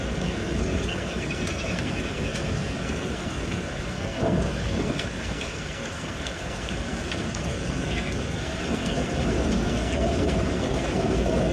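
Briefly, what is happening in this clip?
Rain falling steadily during a thunderstorm.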